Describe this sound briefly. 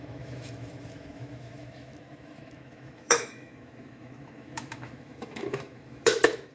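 Sharp metal clicks and clinks from a stainless-steel coffee-grinder grounds cup being taken off an electric coffee grinder and handled.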